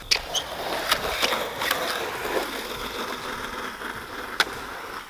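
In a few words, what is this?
skateboard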